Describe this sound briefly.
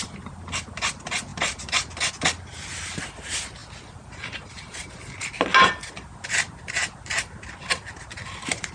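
Hand tools working wood while a tenon joint is fitted: many short scraping and rubbing strokes, broken by a few sharp knocks.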